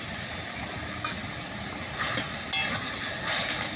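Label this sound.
stirring pan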